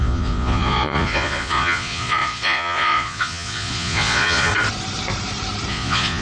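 Breakfast-plating clatter: ceramic ramekins and plates set down on the countertop and a metal spoon scooping olives out of a plastic container, a string of separate clicks and clinks. A light hiss runs underneath until about two-thirds of the way through.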